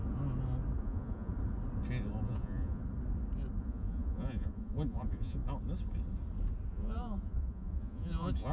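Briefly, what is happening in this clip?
Steady low rumble of a car's engine and tyres heard from inside the cabin while driving along a city street, with a few scattered short clicks.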